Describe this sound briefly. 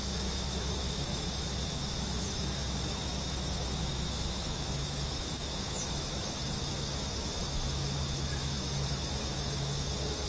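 Steady chorus of crickets, a continuous high trill that doesn't let up, over a faint low hum.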